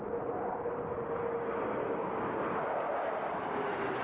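A formation of three fighter jets flying over, their jet engines making a steady loud noise. A whine in the noise slowly drops in pitch as they pass.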